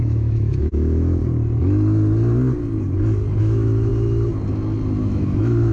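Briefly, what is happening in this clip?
Kawasaki KLX 140's four-stroke single-cylinder engine being ridden hard, its pitch rising and falling over and over as the rider shifts gears and rolls the throttle on and off.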